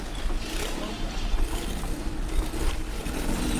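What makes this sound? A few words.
boat engine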